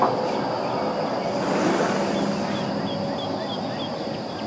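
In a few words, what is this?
birds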